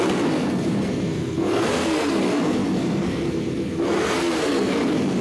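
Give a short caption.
Single-cylinder air-cooled four-stroke motorcycle engine idling steadily.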